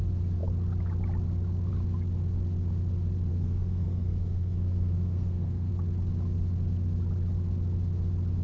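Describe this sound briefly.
A steady low mechanical hum that holds the same pitch and level, with a few faint light ticks here and there.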